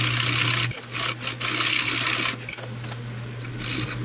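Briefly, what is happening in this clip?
TIG welding on steel.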